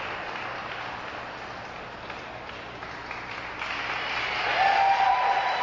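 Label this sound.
audience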